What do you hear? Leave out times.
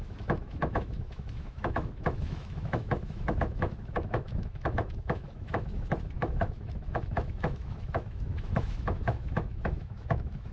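A sailing yacht's winch being cranked by hand.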